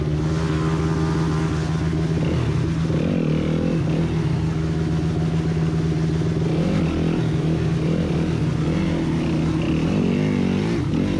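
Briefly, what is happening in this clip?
Dirt bike engine running on a trail ride, revs rising and falling with the throttle.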